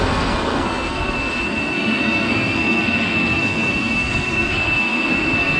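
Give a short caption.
John Deere 6R 215 tractor's six-cylinder diesel running steadily while pulling a no-till seed drill.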